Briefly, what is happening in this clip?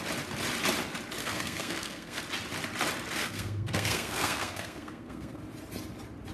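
Plastic courier mailer bag crinkling and rustling as it is handled and pulled open by hand, in irregular crackly bursts.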